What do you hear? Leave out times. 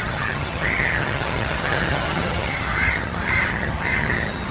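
Crows cawing again and again in short, separate calls, over a faint low steady hum.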